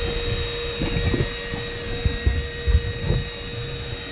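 A small motor whining steadily at one unchanging pitch, over a low rumble like wind on the microphone with scattered low knocks.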